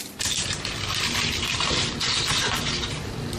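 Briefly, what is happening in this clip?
Garlic cloves being peeled with a kitchen knife: scattered light clicks and taps of the blade on the cloves, with the dry papery skins crinkling.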